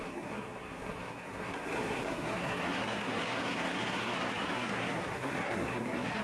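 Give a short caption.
Personal watercraft engine running at speed, a steady drone whose pitch steps up or down a few times as the throttle changes, over rushing water spray and wind on the microphone.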